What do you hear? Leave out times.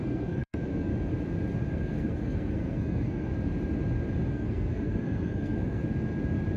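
Steady roar of an airliner's cabin on its descent to land.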